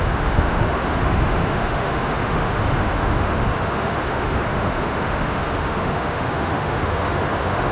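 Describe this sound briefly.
Steady outdoor background noise with faint, irregular high chirping.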